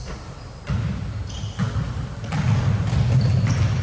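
Basketball game on an indoor court: a ball bouncing on the floor, with a few short high shoe squeaks. A low rumble swells about a second in.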